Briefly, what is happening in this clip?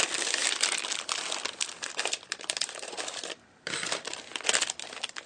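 Clear plastic die sleeve crinkling and crackling as it is handled, in irregular bursts with a few brief pauses.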